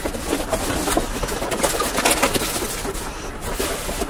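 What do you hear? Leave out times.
Scattered light clicks and taps of hands handling foam model-aircraft parts and small tools on a cutting mat.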